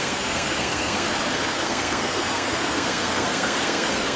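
Muddy storm runoff rushing through a concrete box culvert: a steady, even rush of turbulent floodwater.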